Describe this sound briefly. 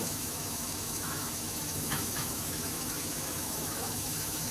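Pork belly sizzling on a tabletop barbecue grill plate, a steady frying hiss mixed with the rush of the overhead smoke extraction hood. A few light clicks come from the metal tongs and scissors cutting the meat.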